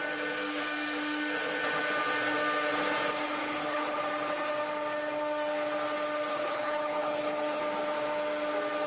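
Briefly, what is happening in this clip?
CNC router's high-speed spindle running steadily with a whine of several held tones over a rushing hiss as its V-bit carves into the plaque.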